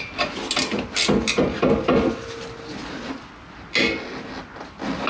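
Ratchet and socket clicking and clinking against metal as the bottom brake-caliper slide-pin bolt is undone: a quick run of clicks, then a sharp clink about four seconds in and another near the end.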